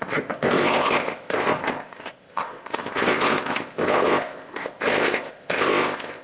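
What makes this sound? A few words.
pen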